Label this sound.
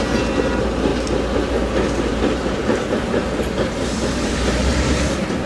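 diesel locomotive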